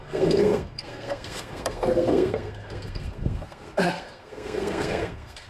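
Irregular wooden knocks and light metallic clinks as a heavy laminated-veneer-lumber (LVL) ridge beam is shoved and shifted by hand against the wood framing and an aluminium ladder. The sharpest knocks come right at the start and about three and a half seconds in.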